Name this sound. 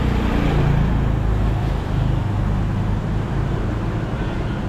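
vehicle engine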